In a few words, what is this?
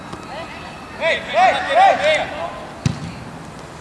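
football game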